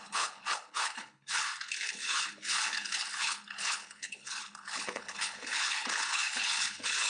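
Crisp fried taro root stick chips rattling and rustling. It opens with four sharp shakes of the chips in a glass bowl, then comes continuous crackling as a hand stirs them in a steel plate.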